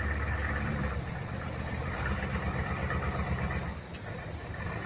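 An engine idling steadily with a low hum.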